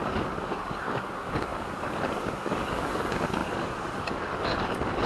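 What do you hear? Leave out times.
Steady rushing of wind over the microphone, mixed with the tyre and road noise of a bicycle at race speed, with a few short clicks.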